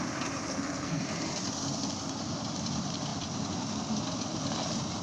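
Tractor running with a PTO-driven Yapel DG 140 reaper-binder cutting through dry reeds: a steady, dense mechanical din of engine, cutter bar and binder mixed with the rustle and crackle of stalks being cut and pushed over.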